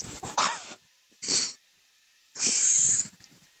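A girl's stifled, breathy giggles close to a computer microphone: three short puffs of breath, the last and longest a little under a second in.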